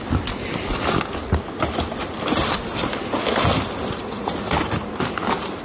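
Leaves and twigs rustling and crackling as someone pushes their hands and body into dense scrub, with clothing brushing against the vegetation, in irregular bursts that are a little louder about two and a half and three and a half seconds in.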